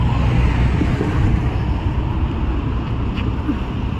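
Road traffic passing on the street: a steady rush of tyre and engine noise with a low rumble, slowly easing off.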